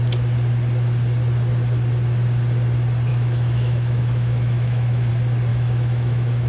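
Ninja Foodi multi-cooker running its fan with a steady low hum while it preheats for bake/roast.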